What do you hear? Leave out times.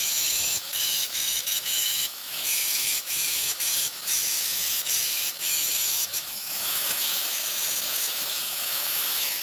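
Angle grinder grinding down the weld beads on a steel horseshoe letter: a steady high hiss broken by frequent brief dips as the disc bites and lifts off the metal.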